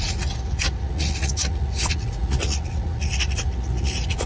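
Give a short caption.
Small scissors snipping a fringe into black paper.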